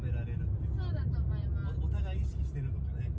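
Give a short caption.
Cabin noise inside a moving Toyota HiAce van: a steady low rumble of engine and road while it drives, with people talking quietly over it.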